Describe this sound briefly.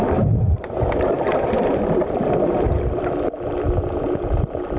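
Muffled underwater wash and rumble on the camera.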